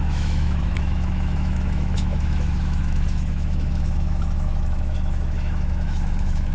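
Boat engine idling, a steady low hum. A brief censor bleep ends just as it begins.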